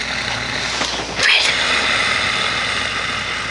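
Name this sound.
packaging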